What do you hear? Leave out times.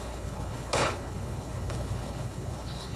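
A few light clicks and knocks from hands working cord and small tools while a knot is pulled tight.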